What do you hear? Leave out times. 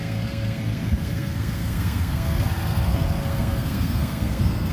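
Gas-engine inflator fan running steadily at full power, blowing cold air into a hot air balloon envelope during cold inflation.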